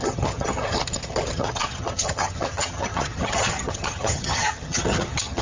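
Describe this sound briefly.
Close-up chewing and wet mouth sounds of a mouthful of food in thick sauce: a steady run of quick clicks and smacks.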